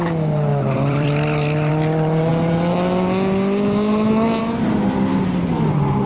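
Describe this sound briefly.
Honda Civic hatchback's four-cylinder engine driven hard, revs climbing and falling back again and again as it accelerates, brakes and turns, with some tyre squeal.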